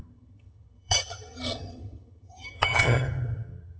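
A drinking glass clinking against a hard surface as it is handled and set down on a table, with sharp clinks about a second in and near three seconds in. The last clink is the loudest and comes with a dull low knock picked up by the nearby microphone.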